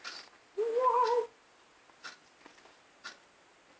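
A cat meowing once, a short call lasting under a second, about a second in.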